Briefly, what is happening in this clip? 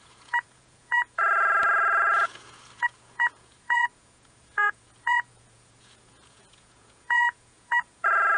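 Metal detector beeping over a dug hole.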